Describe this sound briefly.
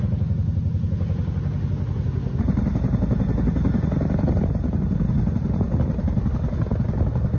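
CH-47 Chinook tandem-rotor helicopter hovering low over water: a heavy, rapid rotor beat mixed with the rush of rotor wash.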